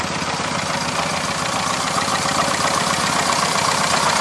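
Miniature steam wagon running as it drives past, its engine beating in a rapid, even rhythm and growing a little louder as it comes closer.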